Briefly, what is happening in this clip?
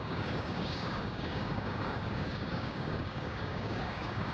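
Eurocopter AS 332 Super Puma helicopter running close by at take-off: its twin turbine engines and main rotor make a dense, steady noise with a low hum underneath.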